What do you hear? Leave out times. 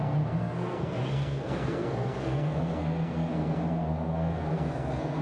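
Motorcycle engine running with revs rising and falling, heard down a long concrete corridor.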